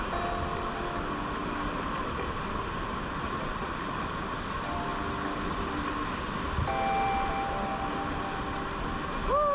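Whitewater rapid rushing loudly and steadily around a kayak running through it. About nine and a half seconds in, a short call falls in pitch over the noise of the water.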